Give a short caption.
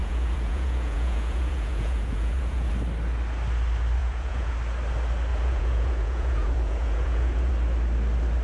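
Wind rumbling on the microphone on the open deck of a moving harbour ferry, with the wash of water along the hull and the boat's steady running noise beneath. The sound is loud and even throughout.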